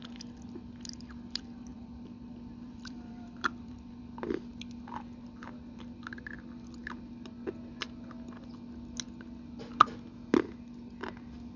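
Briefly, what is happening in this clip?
Close-up biting and chewing of a chalky white stone.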